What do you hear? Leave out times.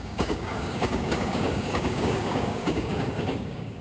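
A JR West 227 series three-car electric train passes close by.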